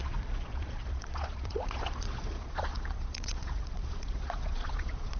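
Steady low rush of stream water with scattered small splashes and rustles, as a caught grayling is held in the water and released.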